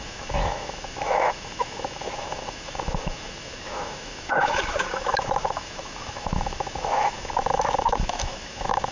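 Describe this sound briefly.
Muffled underwater noises heard through a camera housing.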